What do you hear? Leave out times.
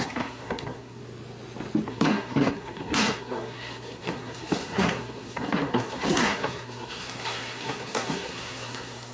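Irregular hollow plastic knocks and clunks as the hood of a plastic ride-on toy Jeep is lifted and shut and the power-tool battery packs inside are handled.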